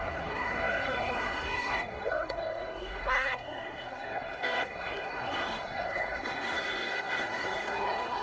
Crowd celebrates 1
A recording I made shortly after Italy beat England in the Euro-Finals 2021. People shouting and screaming, general commotion.
car, crowd, demonstration, shouting, soccer